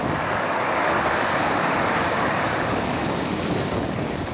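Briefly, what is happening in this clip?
Sea waves breaking and washing onto a pebble beach.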